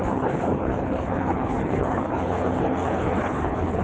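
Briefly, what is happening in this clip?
Paramotor engine and propeller running steadily close to the microphone.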